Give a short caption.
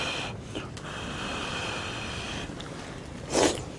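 A person slurping hot curry udon noodles.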